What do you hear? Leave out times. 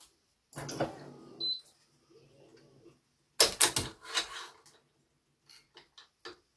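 A badminton racket being strung with BG80 string on a stringing machine: sharp clicks and snaps of the clamps and string alternate with spells of low mechanical humming from the tensioning.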